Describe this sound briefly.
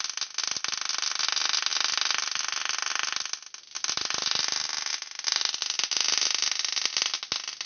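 High-voltage sparks from an automotive ignition coil pack arcing to a foil-wrapped CD-spindle capacitor: a harsh crackle with a faint steady buzz under it. It stops and restarts several times as the arc breaks off.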